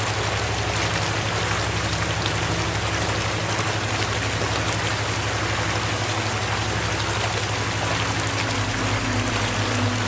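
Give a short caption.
Steady rushing water, like a flowing stream, layered over a low droning hum.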